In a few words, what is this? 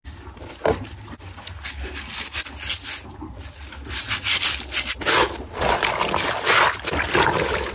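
cow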